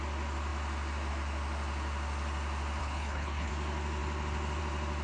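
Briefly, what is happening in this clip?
Engine of an overhead-line maintenance rail vehicle idling steadily, a low even hum.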